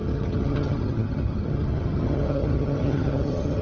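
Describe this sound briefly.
Kobelco excavator's diesel engine running steadily, heard from inside the cab.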